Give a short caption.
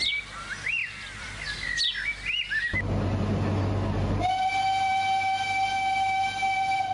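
Birds chirping over the rumble of a train.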